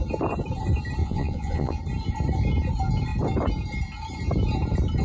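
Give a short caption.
Bells on a grazing flock of sheep clanking and ringing irregularly, over a heavy low rumble of wind on the microphone.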